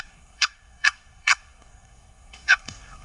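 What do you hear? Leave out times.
Wild turkey yelping: four quick yelps.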